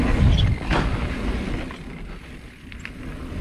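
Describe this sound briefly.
Mountain bike rolling fast along a dirt singletrack.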